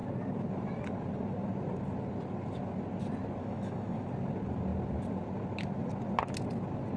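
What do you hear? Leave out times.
Steady low background noise with a few small clicks.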